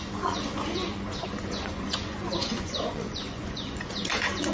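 Birds chirping in quick, short calls that fall in pitch, several a second, over a steady low hum.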